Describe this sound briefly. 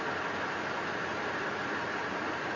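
Steady, even background noise with no distinct events: a constant low hiss and rumble of the recording surroundings.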